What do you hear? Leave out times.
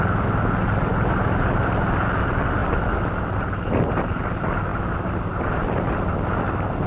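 Yamaha Virago XV1100's air-cooled V-twin engine running steadily under way, with wind rushing over the microphone.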